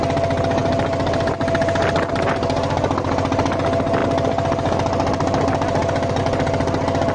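Engine of a small wooden boat running steadily under way, with a rapid, even beat.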